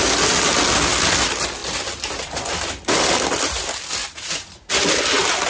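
Tissue paper crinkling and rustling as it is handled and pulled up out of a box. It comes in three bouts with short breaks between them.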